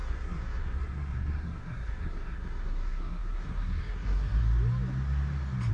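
Low, steady rumble of a motor vehicle engine running on the street. About five seconds in comes a short, faint cat meow.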